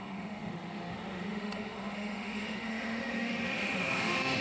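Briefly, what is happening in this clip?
Radio-controlled model plane's motor running in flight, its pitch wavering with the throttle.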